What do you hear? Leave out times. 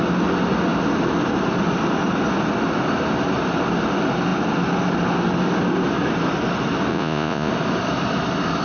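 Busan Metro Line 3 subway train running at steady speed through a tunnel, heard from inside the car: a continuous rumble of wheels on rail with a steady low hum.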